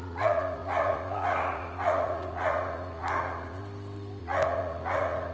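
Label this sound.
dog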